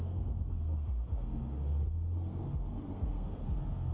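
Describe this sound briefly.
Pickup truck's engine running hard as the truck ploughs through deep muddy water. Water sprays and sloshes along the side of the truck, with wind buffeting the microphone.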